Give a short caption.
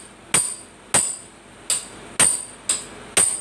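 Hammer blows on the sheet-metal fender panel of a bus, knocking it loose for removal.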